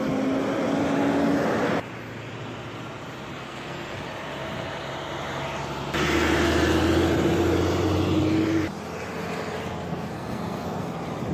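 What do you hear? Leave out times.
Road traffic going by: heavy trucks and cars pass one after another with a low diesel engine sound.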